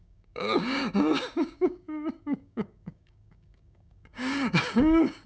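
A voice crying without words in two bouts of gasps and short sobbing breaths, the first starting about half a second in and the second near the end.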